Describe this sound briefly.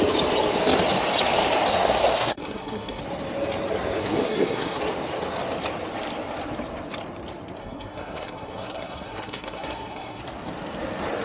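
Bachmann G-scale model trains running on a garden railway: a steady rumble of metal wheels on the track with the hum of the locomotive motors.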